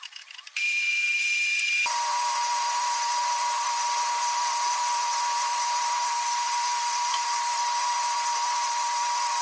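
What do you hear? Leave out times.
Drill press running, drilling quarter-inch holes through metal bar stock clamped in a vise: three stretches of steady running with a high whine, each starting and stopping abruptly, the first long, the last short.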